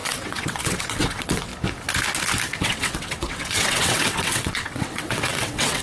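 Baking parchment crinkling and rustling as a silicone spatula presses and smooths a sticky seed dough on it, with irregular soft scrapes and crackles; one sharper crackle a little past halfway.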